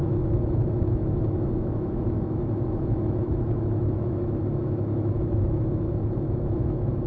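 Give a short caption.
Steady low rumble and hiss of outdoor background noise, with a constant hum.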